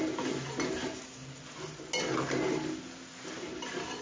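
Steel ladle stirring and scraping diced banda tuber through frying masala in a stainless steel kadhai, over a sizzle. Several sharp metal scrapes, the loudest about two seconds in.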